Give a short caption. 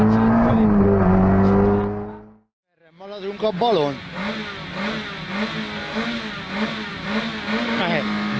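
Peugeot 106 Rallye rally car's engine at high revs, heard from inside the cabin, its pitch falling and climbing again several times.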